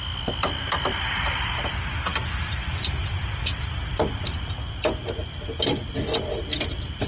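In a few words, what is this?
hand tools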